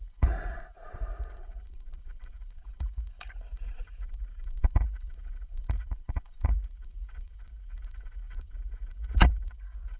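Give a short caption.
Muffled underwater sound of a spearfisher moving through river snags: irregular knocks and clicks of gear against wood and the camera housing, over a low steady rumble.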